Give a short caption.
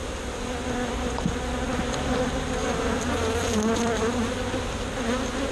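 Honeybees buzzing in a steady hum around an open hive, single bees flying close past the microphone with a pitch that rises and falls as they pass.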